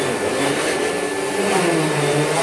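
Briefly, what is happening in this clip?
Vacuum cleaner running as its head is pushed back and forth over a bed mattress.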